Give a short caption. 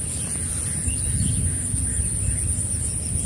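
Steady high-pitched insect drone, with a low rumble underneath and a few faint bird chirps scattered through.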